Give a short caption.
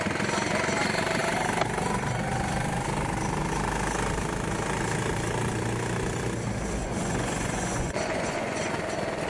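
Quad bike engine running steadily as it tows a train of open carriages along a road, with a fast, even pulse.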